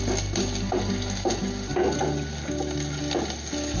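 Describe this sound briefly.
Chopped onion sizzling in hot oil in a stainless steel pot, stirred with a wooden spatula that knocks against the pot again and again.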